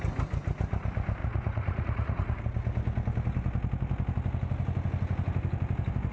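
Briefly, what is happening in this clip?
Ursus C-330 tractor's two-cylinder diesel engine running steadily on the move, with a rapid, even chugging pulse.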